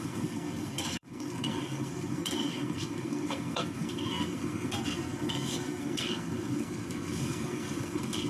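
A metal wok spatula scrapes and clacks against a wok as fried rice is tossed and stirred, with irregular sharp clicks over a steady low hum. The sound breaks off briefly about a second in.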